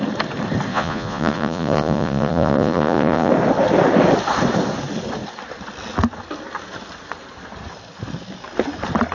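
Mountain bike descending a dirt trail, heard from the bike itself: the tyres roll and rattle over dirt and loose stones, and wind buffets the microphone. The noise eases off about halfway through. A few sharp knocks come from the bike hitting bumps, one about two-thirds of the way in and two close together near the end.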